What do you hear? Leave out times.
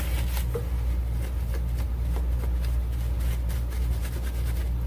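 Paper towel wiping and rubbing over a stained glass suncatcher's glass and soldered seams: a run of short, dry scratchy strokes, over a steady low hum.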